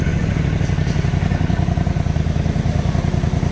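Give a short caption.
Quad bike (ATV) engine being ridden off-road.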